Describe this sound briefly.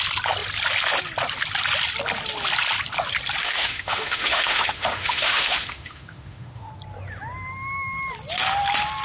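Water sloshing and splashing around a cast net as it is hauled in by hand through shallow water.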